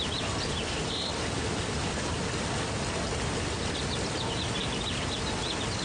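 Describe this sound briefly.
Steady outdoor background hiss.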